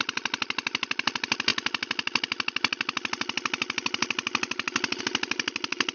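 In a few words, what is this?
pump engine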